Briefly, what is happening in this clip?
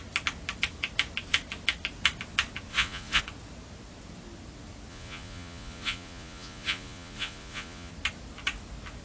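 Keystrokes on a gasket-mounted QK65 mechanical keyboard with an aluminum plate and Domikey Hush keycaps, pressed for a flex test.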